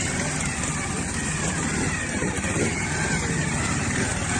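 Trials motorcycle's single-cylinder engine running steadily at low speed as the bike is ridden over rocks and obstacles in a trials section.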